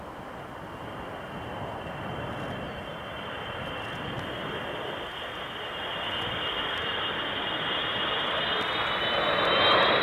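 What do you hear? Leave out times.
B-52 bomber's eight turbofan engines on a low pass.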